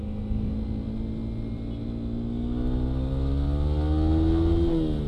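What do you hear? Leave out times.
Yamaha R15's 155 cc single-cylinder engine through a Ronin Black Katana aftermarket racing exhaust, idling.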